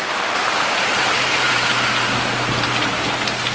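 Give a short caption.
Steady rushing noise of a bicycle riding along a wet, slushy street beside traffic.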